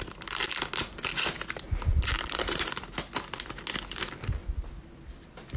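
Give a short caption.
Plastic wrappers of 2020 Panini Mosaic football card cello packs crinkling and tearing as they are ripped open and handled, in irregular bursts with short lulls between.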